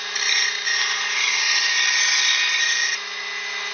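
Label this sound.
hand plane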